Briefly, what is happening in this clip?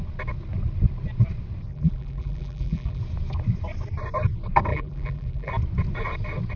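Steady low rumble of an offshore sport-fishing boat on open water.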